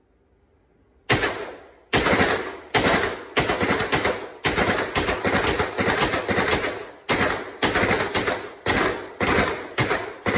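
Grand Power Stribog SP9A1 9mm firing a long string of about twenty semi-automatic shots in an indoor range, starting about a second in at roughly two to three shots a second. Each report echoes off the range walls.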